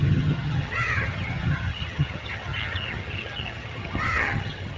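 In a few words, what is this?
crow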